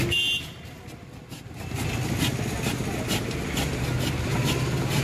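Street traffic noise, with a short vehicle horn toot at the very start. The noise drops away about half a second in and returns at full level about two seconds in.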